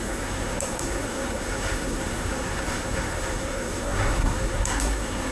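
Computer mouse clicking: two pairs of short, sharp clicks about four seconds apart, over faint room tone with a steady low hum.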